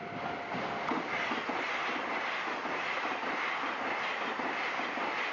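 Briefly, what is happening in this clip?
Railway level-crossing warning bell ringing in a steady, evenly repeating ding.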